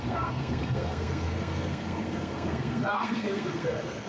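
A man shouting from some distance, with two short outbursts: a faint one about half a second in and a louder one about three seconds in. Underneath is steady street noise, with a low traffic engine rumble that fades out near the three-second mark.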